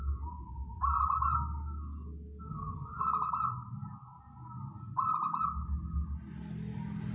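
Local zebra dove (perkutut) cooing: four short, trilled coo phrases about two seconds apart, over a steady low rumble. A rushing noise builds near the end.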